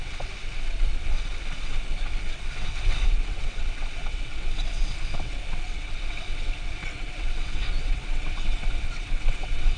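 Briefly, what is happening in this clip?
Riding a bicycle on city roads and paving: a steady low rumble of tyres and wind buffeting the microphone.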